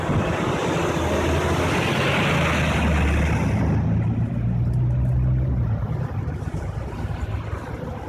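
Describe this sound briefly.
Street traffic noise with wind buffeting the phone's microphone and a few handling clicks early on.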